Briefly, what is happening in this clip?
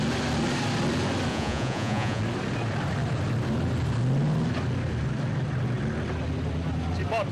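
Off-road 4x4 engine running loud and steady, its pitch rising and falling repeatedly as it is revved, with voices mixed in.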